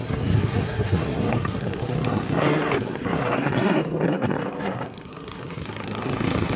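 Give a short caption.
Wind buffeting the phone's microphone on a moving motorcycle, over the steady rumble of the engine and road.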